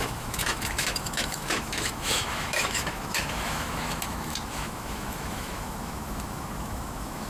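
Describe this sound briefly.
Firewood burning in a small fire pit with a low steady rush, while the logs are prodded and shifted with a metal tool.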